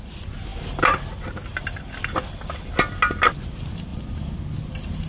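Light metallic clinks of small metal parts or tools being handled: one sharp clink about half a second in, then three more in quick succession around two and a half seconds in.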